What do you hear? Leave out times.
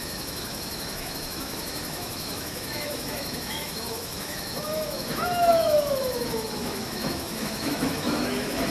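Outdoor ambience of insects chirping steadily, a high, pulsing drone over a soft hiss.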